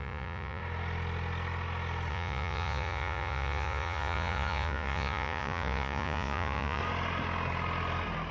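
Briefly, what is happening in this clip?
Swaraj 744 FE tractor's three-cylinder diesel engine running steadily as the tractor works through wet paddy mud.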